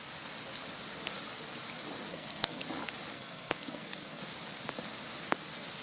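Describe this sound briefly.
Steady rain hiss.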